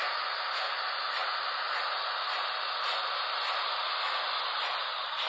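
Electric model steam locomotive running along the track: a steady hiss with faint, regular clicks a little under twice a second.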